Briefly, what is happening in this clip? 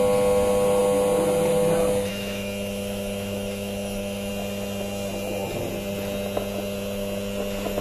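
Small battery-powered electric motor and fan of a homemade plastic-bottle vacuum cleaner running with a steady hum while it sucks up sawdust through its tube.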